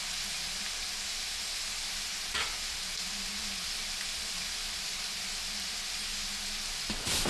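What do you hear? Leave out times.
Hot pork fat sizzling in a low steady hiss.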